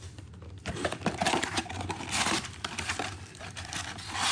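A cardboard trading-card box being opened by hand, its plastic wrapping crinkling and the cardboard rustling in scattered crackles after a quiet first second. The loudest crackle comes about one and a half seconds in.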